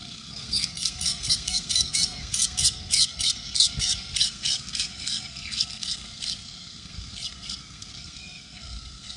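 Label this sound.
bird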